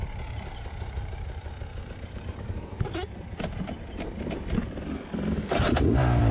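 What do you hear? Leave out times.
Sherco enduro motorcycle engine ticking over quietly.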